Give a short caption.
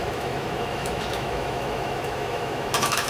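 Steady fan hum from a paused Creality CR-10 3D printer, with scattered light plastic clicks as a small LED light is handled over the print.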